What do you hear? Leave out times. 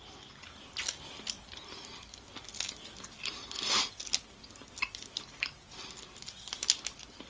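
Close-up eating sounds of a Cajun seafood boil: shrimp and crawfish shells being cracked and peeled by hand in the sauce, with wet smacks and chewing. Quiet, as scattered sharp clicks and crackles.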